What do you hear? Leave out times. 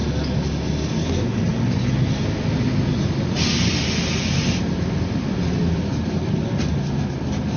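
Cabin noise of a LiAZ-5292.21 city bus under way: the diesel engine runs with a steady low hum over road rumble.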